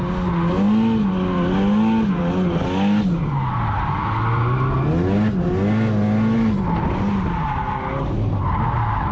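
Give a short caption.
A 420 hp turbocharged Nissan SR20DET inline-four, heard from inside the cabin while drifting, revving up and falling back over and over.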